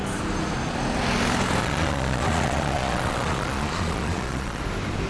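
Street traffic, with one vehicle passing close: the noise swells to its loudest about two seconds in, then fades back to the steady traffic hum.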